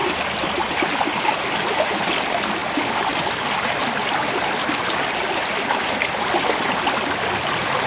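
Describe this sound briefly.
Small, shallow creek running steadily over a stony riffle, an even babble of flowing water.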